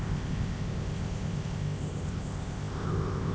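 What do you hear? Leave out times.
Motorcycle running steadily on the move through city traffic, its engine hum under a dense rush of road and wind noise.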